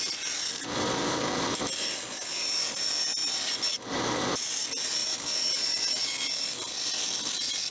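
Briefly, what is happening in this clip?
Bandsaw running and cutting thin 1/16-inch sheet aluminum: a steady high-pitched sawing noise with a few brief dips.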